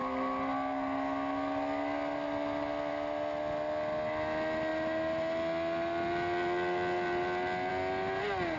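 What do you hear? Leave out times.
2006 Honda CBR600RR's inline-four engine heard onboard at speed, its pitch rising, falling slowly and holding steady through corners.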